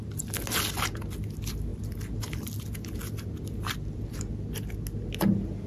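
Hands squeezing and pulling apart soft clay, giving small sticky crackles and clicks, with one soft thump a little past five seconds in.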